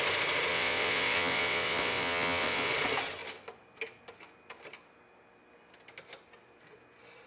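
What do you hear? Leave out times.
Singer Simple electric sewing machine running at a steady fast speed, stitching through thick folded fabric.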